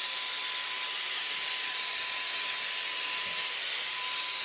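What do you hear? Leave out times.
Wagner FLEXio 3000 HVLP paint sprayer spraying paint: a steady rush of air and paint mist with a steady high whine from its turbine motor.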